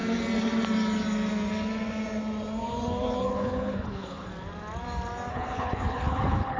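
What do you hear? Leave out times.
Petrol RC boats' small two-stroke engines running flat out, their pitch rising and falling as the boats swing round the lake.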